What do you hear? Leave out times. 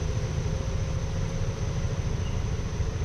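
A car being driven, with steady engine and road noise and no marked changes.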